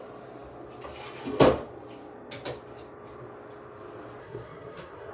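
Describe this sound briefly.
Kitchen knocks.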